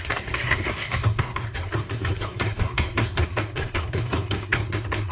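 Whisk beating egg yolks and sugar in a bowl, a fast even clatter of about six strokes a second: the mixture is being blanched, whisked until pale.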